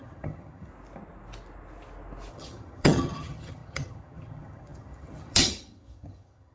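Two sharp metallic clanks, about two and a half seconds apart, as a pipe wrench is forced against the inner tie rod of a steering rack to break it loose. Between them there are only small handling ticks.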